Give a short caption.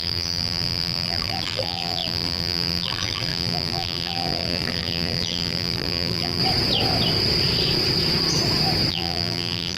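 Steady high-pitched drone of insects.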